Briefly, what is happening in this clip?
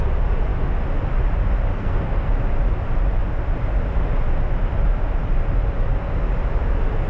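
Steady rushing airflow and engine noise on the flight deck of an Airbus A350 in flight.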